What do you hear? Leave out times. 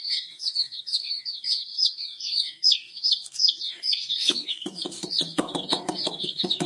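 A flock of baby chicks peeping without pause: many short, high chirps overlapping.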